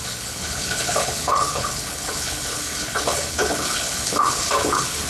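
Onions sizzling in hot oil in an aluminium pressure cooker, a steady hiss. From about half a second in, a wooden spatula stirs them, scraping and clinking against the pot in irregular strokes.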